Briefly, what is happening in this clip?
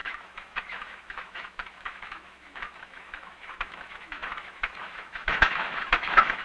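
Wooden silk hand looms clattering.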